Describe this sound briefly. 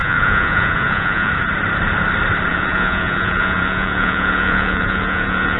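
50cc Yuki Gusto scooter riding along, its engine running steadily under wind and road noise at the onboard camera.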